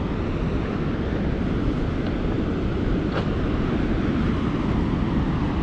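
Steady rushing noise of ocean surf breaking, mixed with wind buffeting the microphone.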